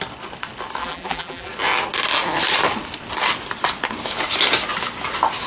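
Small cardboard toy box being torn and worked open by hand: a run of ripping, rustling and clicking scrapes, loudest about one and a half to two and a half seconds in.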